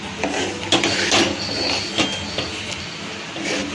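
Steel ladle stirring thick channa masala gravy in a pan, with irregular scrapes and clinks of metal against the pan and soft sloshing.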